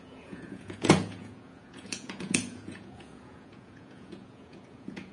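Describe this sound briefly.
Scattered small clicks and metallic taps of a screwdriver and wire being worked at the screw terminals of an opened plastic extension box.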